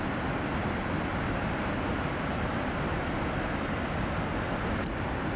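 Steady, even roar of a high waterfall's falling water. A single sharp click about five seconds in.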